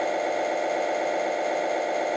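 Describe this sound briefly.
RC fire truck's sound module playing a diesel engine idling.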